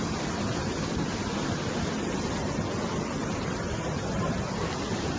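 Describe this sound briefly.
Muddy floodwater rushing through a swollen river, a dense, steady rush of turbulent water.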